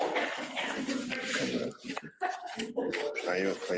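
Indistinct speech: people talking in a room, too unclear for the words to be made out.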